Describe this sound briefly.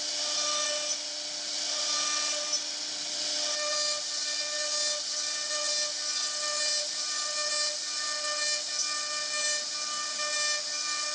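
CNC router spindle whining at a steady high pitch as its small bit carves relief patterns into a wood panel, with a constant hiss of cutting over it. The whine drops out briefly several times and comes straight back.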